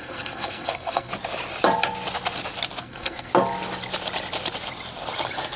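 Soft-bristled wheel brush scrubbing the soapy face of an alloy car wheel, a low rubbing with faint ticks. Twice, about two seconds and three and a half seconds in, a sharp knock is followed by a short ringing tone.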